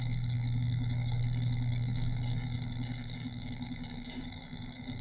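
Steady low hum of background room or equipment noise.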